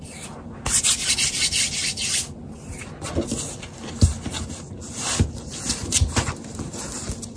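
Hands rolling and pinching soft bread dough on a floured sheet: a dry rubbing, brushing sound, loudest for a couple of seconds starting about half a second in, with a few soft knocks in the middle as the dough is pressed against the board.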